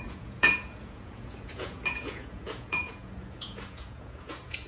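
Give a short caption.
Metal chopsticks and spoons clinking now and then against ceramic bowls and a pan while two people eat a stew.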